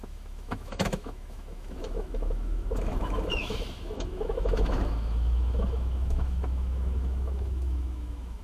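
Road traffic moving off, heard from inside a car: a low rumble of engines and tyres swells from about one and a half seconds in and falls away near the end. A couple of sharp knocks come about half a second in, and a brief high squeal around the middle.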